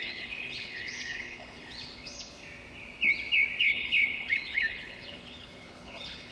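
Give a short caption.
Small birds chirping and calling continuously, with four louder bursts of quick, rapid chirps spread through the stretch.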